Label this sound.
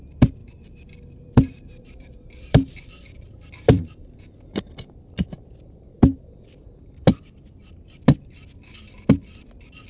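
digging bar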